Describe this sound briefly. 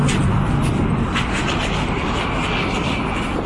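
Steady city traffic noise rising from the street below, with a few irregular footsteps on wooden rooftop decking.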